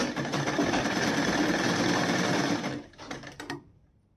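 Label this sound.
sewing machine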